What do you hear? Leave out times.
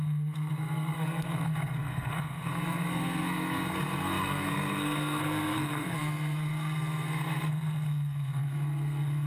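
Engine of a Formula Basic single-seater race car heard from on board at racing speed.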